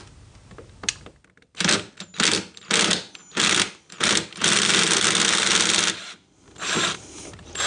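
Power drill/driver with a T25 bit backing out a screw from a Tesla Model S battery pack's ski rail cover. It runs in several short bursts, then steadily for about a second and a half, then in two more short bursts near the end.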